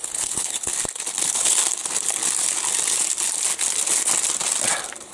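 A thin clear plastic bag crinkling and rustling as it is pulled off a plastic model kit part, with a few small ticks early on, dying away near the end.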